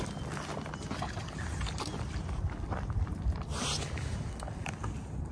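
Steady low rumble with scattered rustling, scraping and light knocks from an angler moving and handling his fishing gear on a snowy riverbank.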